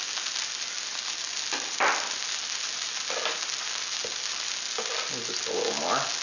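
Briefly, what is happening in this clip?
Arepas de queso frying on a buttered flat griddle, with a steady sizzle throughout.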